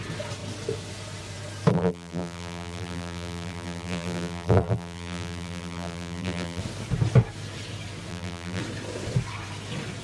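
Kitchen tap running into a sink while dishes are washed by hand, with dishes and pots knocking against each other a few times, about one and a half, four and a half and seven seconds in.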